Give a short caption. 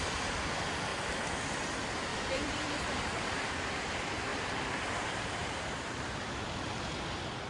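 Steady city road traffic noise, cars passing on a wide road, swelling a little now and then as vehicles go by.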